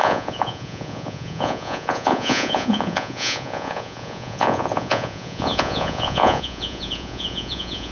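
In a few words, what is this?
chicks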